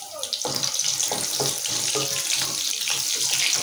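Potato pieces frying in hot oil: a steady sizzle with crackling that grows louder about half a second in.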